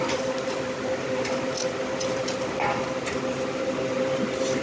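Kitchen knife cutting through a watermelon's rind, with faint crunching clicks and one sharper crack nearly three seconds in, over a steady hum.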